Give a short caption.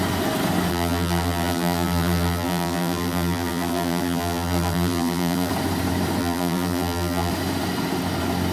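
Kubota DC-70 combine harvester's diesel engine running steadily as the machine cuts rice, with a slight even pulsing in its note.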